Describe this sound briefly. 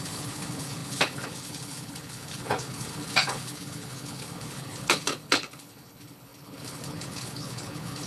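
Oil sizzling in a wok with sliced aromatics frying in it, a steady hiss.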